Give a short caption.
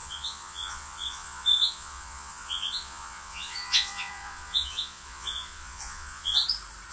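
Diced potatoes and onion sizzling in oil in a hot wok, with a steady high hiss, frequent small crackles and pops, and many short high chirps running throughout.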